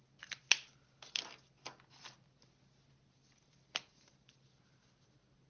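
Caliart art markers being capped, uncapped and set down on a table: a loud click about half a second in, a few softer clicks and rustles over the next two seconds, and one more sharp click around three and a half seconds in.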